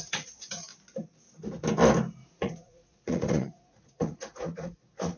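Metal-armored MC cable being fed by hand down through a hole drilled in a wooden floor: a run of irregular scrapes and clicks as the spiral metal armor rubs against the edge of the hole and the coil shifts, with a quick flurry of clicks about three and a half to four and a half seconds in.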